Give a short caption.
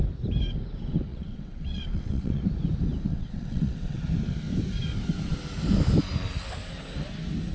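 Radio-controlled P-51B Mustang model airplane flying past.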